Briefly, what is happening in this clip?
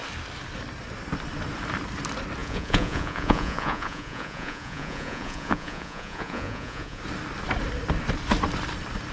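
Electric mountain bike riding a rough trail: wind on the microphone and tyre noise, with frequent short knocks and rattles as the bike goes over bumps.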